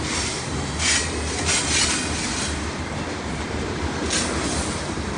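Freight train tank cars rolling past with a steady rumble of steel wheels on rail. Brief sharp wheel-on-rail clacks come about a second in, around one and a half seconds in and again about four seconds in.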